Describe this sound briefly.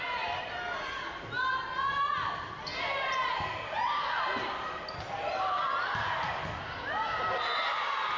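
Indoor volleyball rally in a large, echoing gym: players and spectators calling and shouting throughout, with a few sharp ball hits and court sounds.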